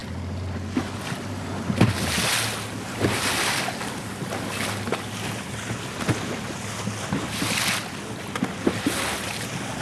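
Wind buffeting the microphone in gusts, over the wash of choppy sea water, with short scattered slaps of water.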